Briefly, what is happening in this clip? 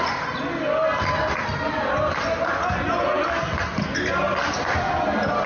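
Basketball dribbled and bouncing on a hardwood gym floor during play, a string of sharp bounces that echo in the hall, over the steady chatter of spectators and players.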